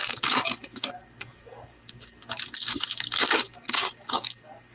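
Trading-card pack wrappers being torn open and crinkled, in two bouts of rustling: one at the start and a longer one from about halfway through.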